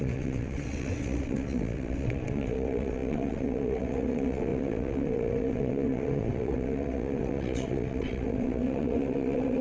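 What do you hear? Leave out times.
Detroit People Mover automated train, a linear-induction-motor car on steel rails, running along its elevated guideway, heard from inside the car. There is a continuous wheel-and-rail rumble.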